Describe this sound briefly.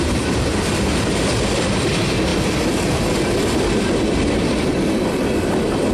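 Freight cars of a mixed manifest train rolling past close by: a steady, even noise of steel wheels running on the rails.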